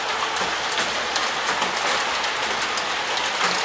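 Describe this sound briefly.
Steady rain with scattered ticks of individual drops.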